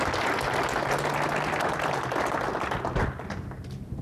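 Audience applauding: many hands clapping together, thinning out and dying away near the end.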